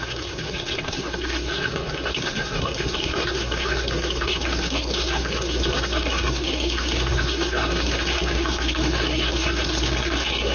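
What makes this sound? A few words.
aquarium bubbles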